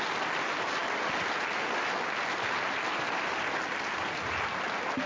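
Audience applauding, easing off a little near the end.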